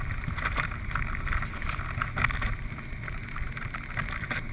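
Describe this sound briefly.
Car driving along snow-covered streets.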